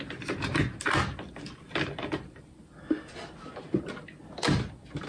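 Clicks and knocks of a 16mm film reel being fitted onto the feed arm of a Bell & Howell FilmoSound projector, with two sharper knocks, one about half a second in and one near the end.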